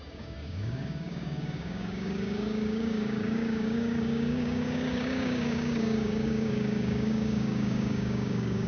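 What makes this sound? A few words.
engine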